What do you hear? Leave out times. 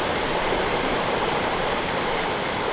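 Steady rushing of river water, an even wash of noise without any engine tone.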